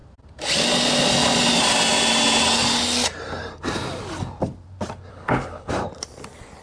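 Handheld power drill running at a steady speed for about two and a half seconds, then stopping, followed by a few light knocks and clicks.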